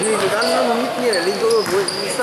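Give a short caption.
Basketball game on a gym court: the ball bouncing, high squeaks of sneakers on the floor, and players' voices.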